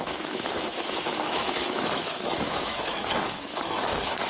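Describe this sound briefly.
Footsteps crunching on packed snow in an irregular crackling patter.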